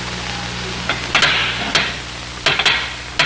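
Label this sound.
knocks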